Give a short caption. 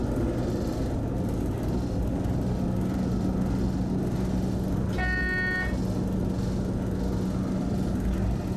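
Regional train running, heard from just behind the driver's cab: a steady low rumble of engine and wheels on rail.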